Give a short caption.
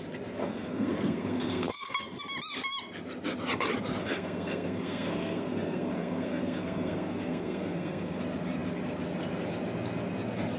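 Rubber squeaky toy ball squeezed again and again, giving loud high squeaks that waver and arch in pitch.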